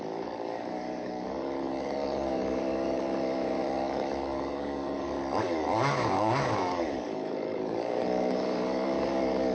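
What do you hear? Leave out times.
Two-stroke chainsaw cutting through a coconut palm trunk.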